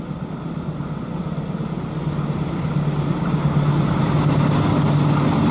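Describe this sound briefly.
Passenger train hauled by a diesel locomotive passing at speed.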